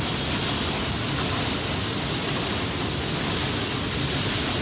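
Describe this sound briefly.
Container freight train's wagons rolling past at speed: a loud, steady rumble of wheels on rail.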